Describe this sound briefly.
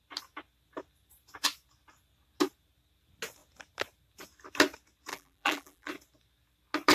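Frequent irregular clicks and light taps of Athearn HO scale plastic Maxi-I well cars being handled, set down and coupled on a wooden tabletop.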